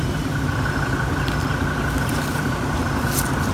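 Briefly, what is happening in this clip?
Steady low hum of an idling engine.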